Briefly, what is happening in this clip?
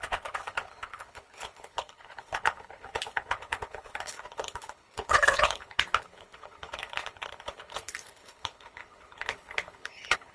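Screwdriver turning screws out of a Super Asia spin dryer's plastic housing, with irregular small clicks and ticks of the tool.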